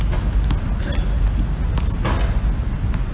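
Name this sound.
basketball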